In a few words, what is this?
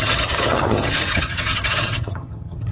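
chain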